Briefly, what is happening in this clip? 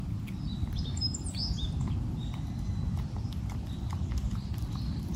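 A cat chewing and crunching its food, faint clicks over a steady low outdoor rumble, with short high chirps now and then.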